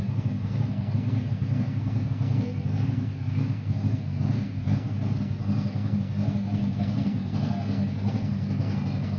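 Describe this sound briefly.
Chevrolet inline-six Turismo Carretera racing engine with a twin-choke carburettor, idling steadily at an even speed.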